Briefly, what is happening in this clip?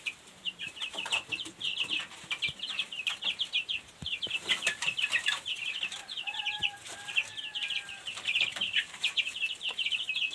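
A group of young chicks peeping constantly in quick, high chirps.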